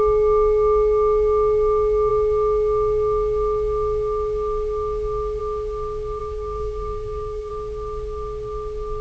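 Singing bowl ringing out at the close of a guided meditation: one steady low tone with a fainter wavering overtone above it, slowly fading away.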